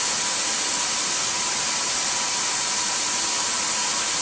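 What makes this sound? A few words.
vacuum cleaner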